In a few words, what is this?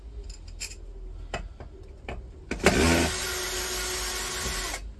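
cordless drill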